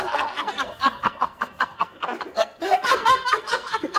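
Men laughing in a run of short chuckles and snickers.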